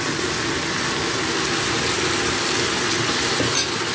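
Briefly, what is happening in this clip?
Diced carrots sizzling as they fry in oil in a frying pan.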